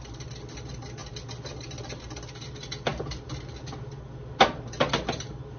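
Wire whisk clicking rapidly against the sides of a small glass cup as a chunky sauce is stirred, with a couple of sharper knocks partway through. A steady low hum runs underneath.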